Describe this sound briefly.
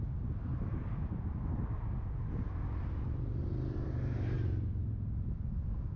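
Steady wind and road noise from a moving car.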